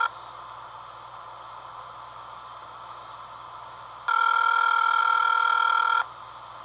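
Telephone ringback tone on a call line: two rings about two seconds each, four seconds apart, as the call rings through waiting to be answered. A low steady hum runs underneath.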